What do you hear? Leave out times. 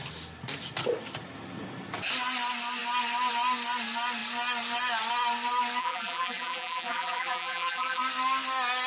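Hand work on metal or plastic: a few scattered clicks and knocks.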